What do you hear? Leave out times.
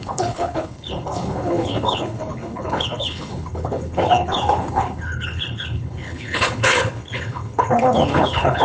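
Ayam Ketawa ('laughing chicken') roosters clucking and calling while pecking feed from a metal bowl. Sharp knocks of beaks on the bowl come now and then.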